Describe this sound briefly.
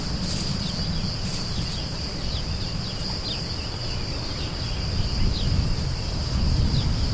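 Summer forest insect chorus: a steady high-pitched trill that holds unbroken throughout, over a low rumble, with scattered faint clicks.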